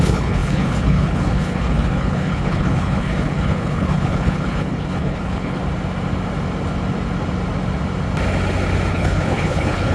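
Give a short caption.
Steady hum of idling vehicle engines over a constant background noise of a highway parking area.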